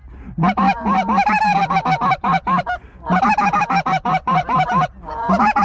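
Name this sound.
goose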